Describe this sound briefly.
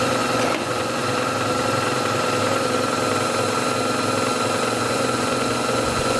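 Myford lathe running steadily under its motor and belt drive, the spindle and chuck turning at about 2,130 rpm, with a steady high-pitched whine over the machine's hum.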